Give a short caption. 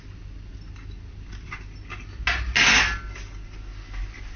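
Metal knife and fork tapping and clicking against a ceramic plate in light, scattered taps.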